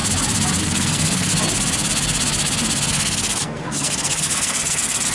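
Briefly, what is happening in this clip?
Sandpaper rubbed back and forth by hand over a steel axe blade, polishing the rusty surface.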